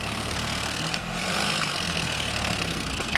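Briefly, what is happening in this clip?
Sonalika tractor's diesel engine running under heavy load as the tractor struggles to pull a trolley loaded with potato sacks through soft soil, its rear wheels spinning and digging in. The engine runs steadily.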